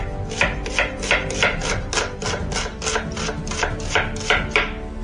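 Kitchen knife chopping an onion on a cutting board: a steady run of about fifteen knocks, roughly three a second, stopping shortly before the end.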